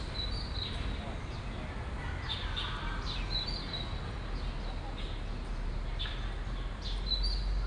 Yuan Ze University, Taoyuan County - Sit in the smoking area
Traffic Sound, Birds singing, Students voice chat, Binaural recording, Zoom H6+ Soundman OKM II
Taoyuan County, Bade City, 元智三館, 9 December 2013, 16:13